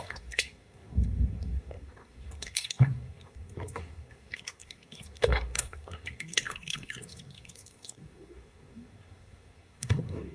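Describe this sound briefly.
Raw flour dough being squeezed and worked by hand in a plastic basin of water, with irregular squelches, splashes and drips as the starch is washed out of it to leave the gluten.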